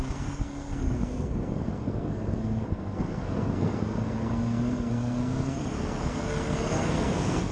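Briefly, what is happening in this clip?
Drift car's engine, heard from a camera mounted on the car's side, revving up and down repeatedly through slides on a wet track.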